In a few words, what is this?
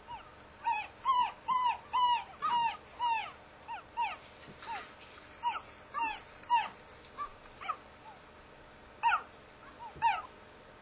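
monkey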